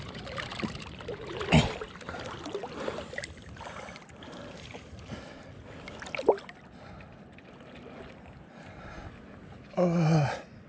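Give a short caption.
River water lapping and splashing close to the microphone.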